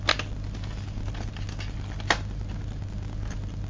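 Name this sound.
plastic clips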